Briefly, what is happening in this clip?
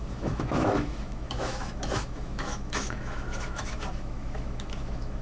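Toothbrush bristles scrubbing a power-supply circuit board wet with isopropyl alcohol, a run of quick scratchy brushing strokes to clean soot off it.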